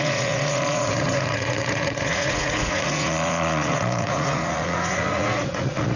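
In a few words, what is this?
rotary engine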